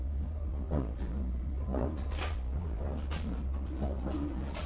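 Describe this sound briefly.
Electric commuter train pulling away from a station, heard inside the car over a steady low hum.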